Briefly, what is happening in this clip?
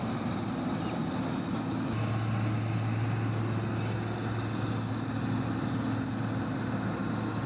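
New Holland 8070 combine harvester running steadily while harvesting rice.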